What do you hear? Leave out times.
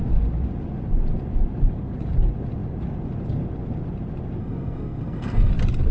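Steady road and engine rumble inside a moving vehicle's cabin.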